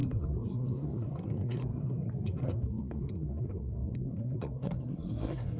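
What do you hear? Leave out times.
Steady low rumble of road and engine noise, heard from inside a moving vehicle travelling along a highway.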